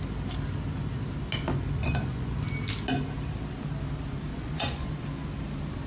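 Metal spoon and fork clinking against a plate of rice and a soup bowl during eating: a few short, sharp clinks, the loudest about halfway through.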